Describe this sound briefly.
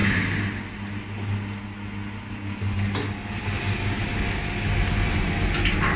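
Otis inverter-driven passenger lift travelling down: a steady low hum with a rushing sound, and a scattered run of sharp clicks and knocks from the car as it descends.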